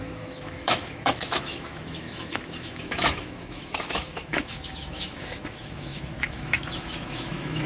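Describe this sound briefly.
Scattered sharp knocks and clicks over a low background rumble.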